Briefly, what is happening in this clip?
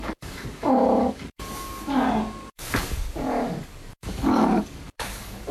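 Domestic cats meowing: about seven drawn-out meows one after another, each falling in pitch, with brief silent gaps between them.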